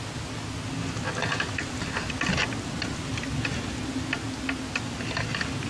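A string of light, irregular clicks and taps from gear being handled close to the camera, starting about a second in and thinning out near the end, over a low steady hum.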